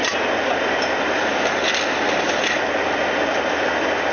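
A vehicle engine running steadily, with a few sharp metal clanks as rockets are lowered by crane and loaded into the TOS-1A launcher's tubes. The running noise drops quieter near the end.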